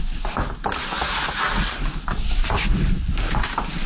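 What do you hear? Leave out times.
Scattered knocks and clicks of hand tools and metal parts being handled.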